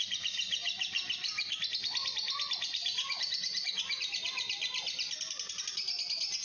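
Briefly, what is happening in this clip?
Lovebird singing a long 'ngekek': a fast, unbroken chattering trill of rapidly repeated high notes. It is the extended chatter that Indonesian keepers prize and play as a bait call to set other lovebirds answering.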